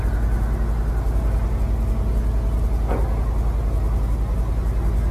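Wind buffeting the camera's microphone: a steady low rumble with no change in level, and one faint brief sound about three seconds in.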